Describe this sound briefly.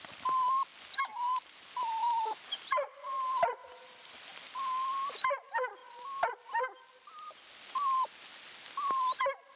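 Dogs whining and whimpering in short, high-pitched cries, some gliding up or down, repeated again and again over a steady background hiss.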